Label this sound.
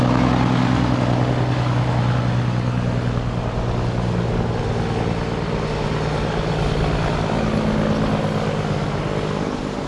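semi-truck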